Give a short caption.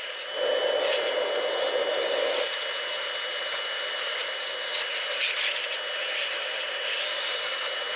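Pressure washer jet blasting grime off the steel boom and frame of a Case backhoe: a steady hiss and spatter.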